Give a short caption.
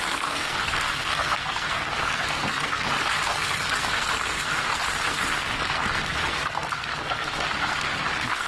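Chicken deep-frying in hot oil: a steady, dense sizzling crackle.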